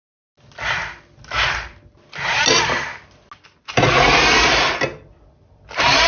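Small electric gear motors of a toy radio-controlled excavator whirring in five short bursts as its arm works a spoon; the longest and loudest run is about a second, starting some three and a half seconds in.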